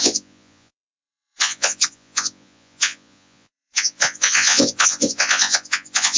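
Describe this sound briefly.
Typing on a computer keyboard: a fast run of keystrokes, a few scattered taps.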